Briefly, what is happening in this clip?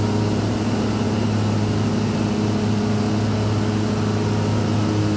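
Heavy diamond grinding rig running continuously inside a road tunnel, cutting an NGCS texture into the concrete road surface with its water tanker in tow: a loud, steady low engine hum over a dense grinding hiss.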